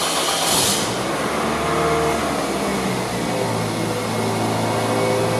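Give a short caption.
Car engine starting.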